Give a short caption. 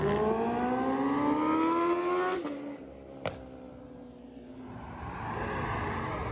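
A performance car's engine accelerating hard.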